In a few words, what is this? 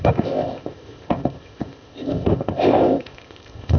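cat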